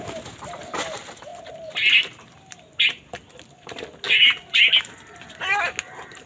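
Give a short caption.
House crows calling while feeding in a flock.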